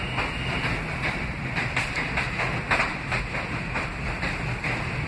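An R160A subway train running past the platform, a steady rumble of wheels on rail with irregular sharp clacks as the wheels cross rail joints.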